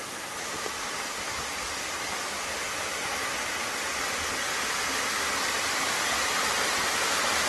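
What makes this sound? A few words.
stream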